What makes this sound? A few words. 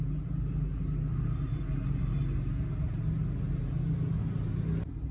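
cutlery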